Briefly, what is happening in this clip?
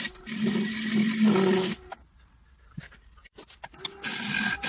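Turning tool cutting into a spinning wooden bowl on a wood lathe, hollowing a recess in its face: a scraping hiss in repeated passes, broken now and then by short pauses when the tool comes off the wood.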